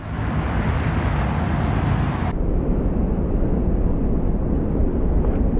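Loud, steady rushing noise, heaviest in the low end. The highest treble cuts out suddenly about two seconds in.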